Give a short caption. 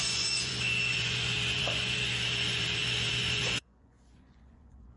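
Gast 0822 oilless rotary-vane vacuum pump running with a steady hum.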